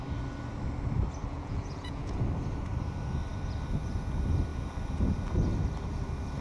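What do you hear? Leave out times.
Rumble and wind noise from a camera riding on a radio-controlled car running over rough asphalt.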